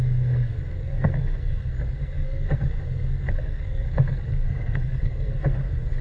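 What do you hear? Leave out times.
Car engine and tyre noise heard inside the cabin while driving on a snowy road.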